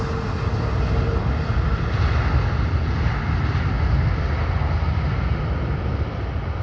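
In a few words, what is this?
jet airliner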